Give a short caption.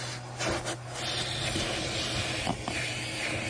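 Bissell Helix vacuum cleaner running with its crevice tool on car floor carpet: a steady motor hum under a rushing suction hiss.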